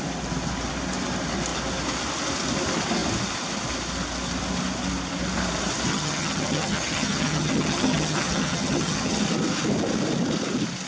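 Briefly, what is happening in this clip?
Caterpillar 320D2 GC excavator's diesel engine running under load as the bucket digs wet sand in water.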